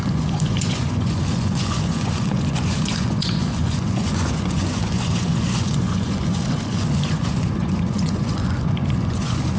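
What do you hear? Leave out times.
Close-miked wet chewing and lip smacks from eating braised pork trotter, with sticky squishes as the meat is pulled apart by gloved hands. Scattered small clicks run over a low steady hum.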